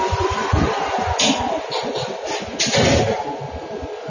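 Schindler service elevator car at rest with low background noise, a few sharp clicks and a louder knock about three seconds in.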